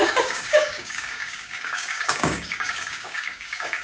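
A steady hiss with a few light ticks, and one sharp knock about two seconds in.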